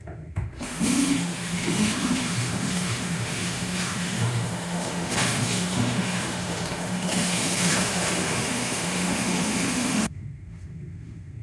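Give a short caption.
Tap running into a bathroom sink.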